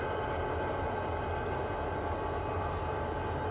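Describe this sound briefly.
Grain train of covered hopper cars rolling slowly past, a steady rumble of wheels on rail. Thin high wheel squeals come in a couple of times.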